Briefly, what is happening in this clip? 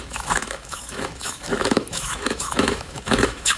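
A person biting and chewing a white, compacted chunk of crushed ice: many crisp crunches and crackles in quick succession.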